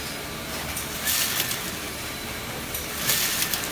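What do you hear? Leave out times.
Automatic bread-bag strapping machine cycling over a steady machine hum.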